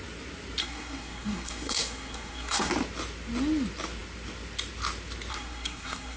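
A metal spoon clinking against a ceramic soup bowl a few times, sharpest about one and a half and two and a half seconds in, amid chewing and slurping of chicken soup. A couple of short low hums are mixed in.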